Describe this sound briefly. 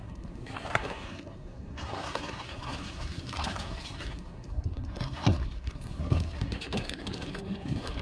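A hooked speckled trout splashing and thrashing at the surface beside a kayak as it is reeled in, in repeated short splashy surges, over wind rumble on the microphone.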